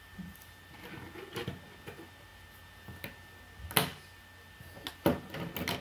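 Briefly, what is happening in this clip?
Plastic K'nex pieces handled and fitted together.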